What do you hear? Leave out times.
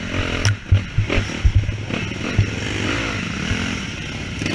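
Off-road dirt bike engine revving up and down through the gears on a rough enduro track, with frequent sharp knocks and clatter as the bike takes bumps.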